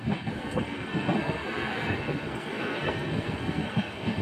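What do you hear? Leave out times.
Passenger train running at speed, heard from an open coach doorway: a loud, steady rumble of the wheels on the rails with a constant clatter running through it.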